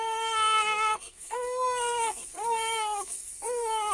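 Newborn baby crying in four wails of about a second each with short breaths between, while being handled during a doctor's examination.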